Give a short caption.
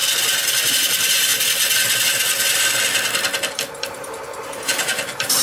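A turning gouge cutting the inside of a large maple bowl spinning on a wood lathe: a steady hiss of shavings over a steady hum from the lathe.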